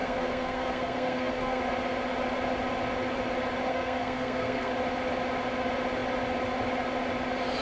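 Soldering fume extractor fan running steadily: an even whir with a constant low hum.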